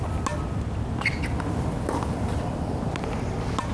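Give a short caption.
Tennis balls being struck with rackets.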